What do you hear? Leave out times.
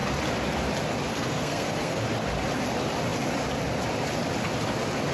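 Steady water noise of swimmers splashing along a pool doing one-arm freestyle, arms entering the water and legs kicking.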